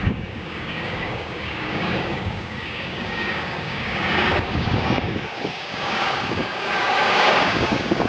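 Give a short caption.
Twin turbofan engines of an Embraer E-Jet airliner on final approach, a steady jet roar with a faint whine as it passes and descends to the runway.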